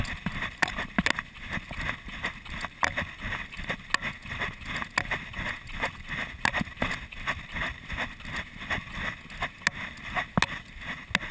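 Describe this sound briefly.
Running footsteps on a dirt and gravel trail heard through a bouncing chest-mounted camera.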